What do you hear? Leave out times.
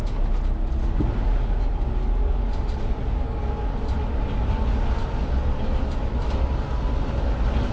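VDL city bus driving along the road, heard from the driver's cab: a steady low rumble of engine and tyres.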